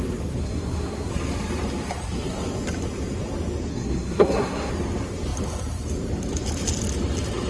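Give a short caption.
Hand coffee grinder being handled.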